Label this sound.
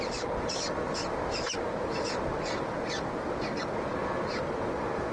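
falcon chick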